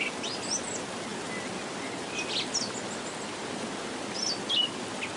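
Steady rush of running water, with birds calling over it: short chirps and whistles that rise and fall, in three brief bouts, at about a half, two and a half and four and a half seconds in.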